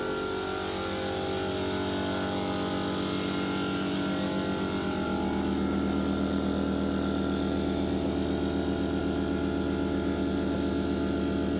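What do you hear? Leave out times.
Electric machinery humming steadily: the air compressor and ducted extraction fan running for spray painting.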